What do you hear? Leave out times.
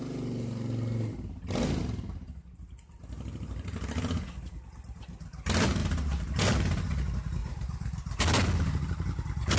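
1995 Suzuki Intruder 1400's V-twin engine through Vance & Hines pipes, revved in a string of short throttle blips.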